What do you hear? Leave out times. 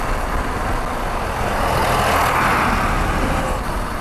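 Hero Xpulse 200 motorcycle's single-cylinder engine running as the bike is ridden along the road, heard under a steady low rumble of road and wind noise.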